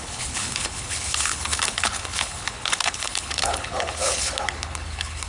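Footsteps through grass and handling of a hand-held phone: irregular clicks and rustles, with a low wind rumble on the microphone.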